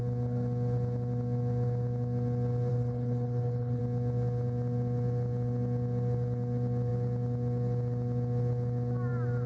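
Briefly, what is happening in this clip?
Cabin noise inside a McDonnell Douglas MD-83 in flight: the loud, steady drone of its rear-mounted Pratt & Whitney JT8D turbofans, a low hum with a slow, regular beat running through it.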